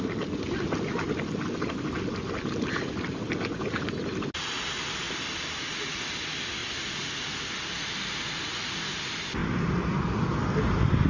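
Volcanic fumaroles venting steam: a loud, steady white-noise hiss. It changes abruptly twice, about four and a half and nine and a half seconds in, as different vents are heard.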